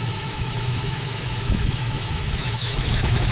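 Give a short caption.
Scale-model Case steam traction engine being started: a steady steam hiss over a low rumble, with a few single knocks.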